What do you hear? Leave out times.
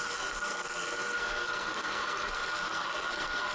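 South Bend 9A workshop lathe running steadily with a thin whine, taking an internal threading pass in the drawtube with a form tool.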